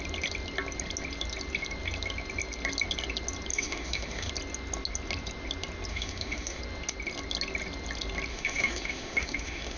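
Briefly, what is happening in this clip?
Thin streams of water dripping and pattering steadily into open tin cans, a fine continuous spatter of small ticks.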